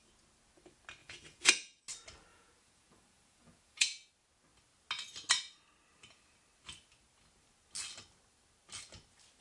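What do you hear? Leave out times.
Metal clinks and clatter of engine parts and hand tools being handled on a workbench, as a cylinder head is fitted onto a two-stroke moped cylinder and wrenches are picked up.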